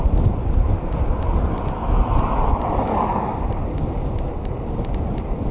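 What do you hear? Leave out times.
Wind rushing over the microphone of a bicycle riding at speed, with a low rumble from the tyres on the road and scattered light clicks.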